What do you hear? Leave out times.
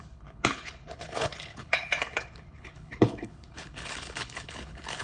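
A few sharp metal clicks and clinks from a Funko Soda tin can's pull-ring lid being opened.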